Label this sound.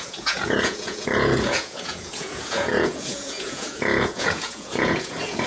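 pig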